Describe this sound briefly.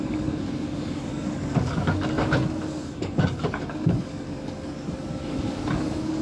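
JCB 4DX backhoe loader's diesel engine running steadily while its bucket dumps wet mud into a tractor trolley.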